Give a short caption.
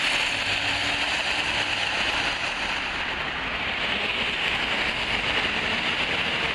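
Heavy diesel lorries and cars passing close by on a wet road: engine rumble under a steady hiss of tyres on wet tarmac.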